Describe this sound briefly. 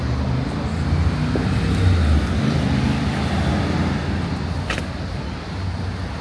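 Street traffic.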